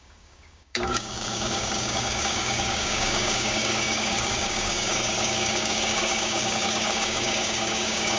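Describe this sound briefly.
Small belt-driven metal lathe.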